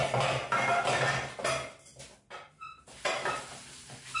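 A soapy cloth scrubbing a tubular metal kitchen chair frame in quick rubbing strokes, with the metal frame clinking and briefly ringing twice: a little before halfway, and again near the end.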